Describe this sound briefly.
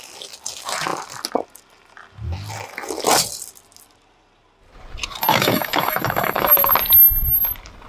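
A car tyre crushes a ball covered in glass marbles: crackling.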